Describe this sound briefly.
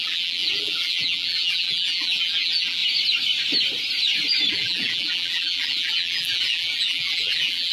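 A brood of many chicks peeping at once, a dense, unbroken high-pitched chorus of short cheeps.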